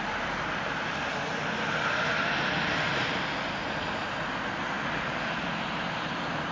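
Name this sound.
traffic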